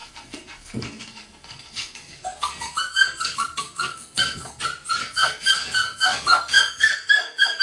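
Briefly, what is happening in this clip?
A Parson Russell terrier puppy whining in long runs of rapid, quavering whimpers.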